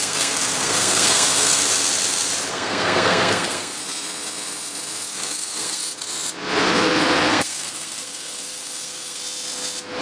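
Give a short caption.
Arc welding on steel roll-cage tubes.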